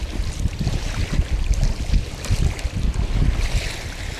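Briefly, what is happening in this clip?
Wind buffeting the microphone, with small waves lapping on a stony shore.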